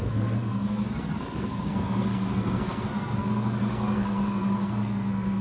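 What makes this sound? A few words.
car engine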